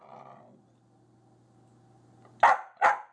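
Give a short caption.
A dog barking.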